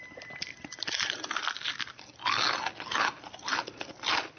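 Crunching and chewing of crispy fried chicken: a string of sharp, crisp crackles, loudest between about two and a half and three and a half seconds in.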